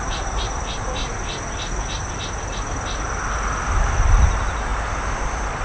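Insect chirping in a quick even series, about five chirps a second, over a steady faint high hum; the chirping stops about halfway through. A brief low rumble comes about three and a half seconds in.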